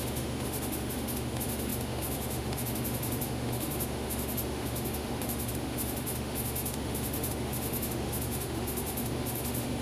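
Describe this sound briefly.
A steady low hum and background noise, with faint, repeated small scratches of a thin stick dabbing and spreading glue on a loudspeaker cone.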